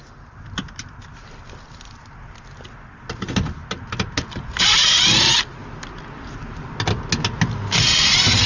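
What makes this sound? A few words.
cordless driver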